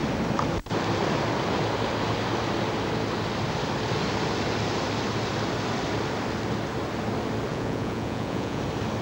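Steady rushing wash of the sea with some wind, broken by a brief gap about half a second in.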